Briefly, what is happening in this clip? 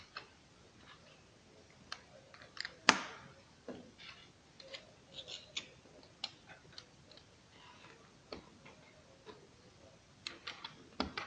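Small plastic Lego bricks being handled, pressed together and set down on a wooden tabletop: irregular light clicks with a few louder snaps.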